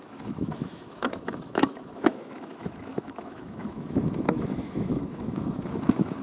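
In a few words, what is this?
wind noise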